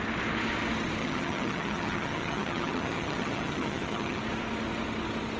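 Heavy-equipment engine running steadily under no change of load, with a steady hum.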